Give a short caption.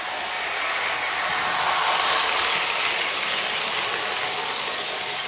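ESU LokSound 5 sound decoder in an H0 model of the ÖBB 2050 playing the locomotive's two-stroke EMD V12 diesel at idle through the model's small speaker.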